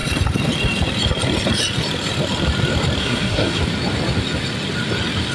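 Riding along on a motorcycle at speed: wind buffeting the microphone in an uneven low rumble, over the bike's engine and road noise.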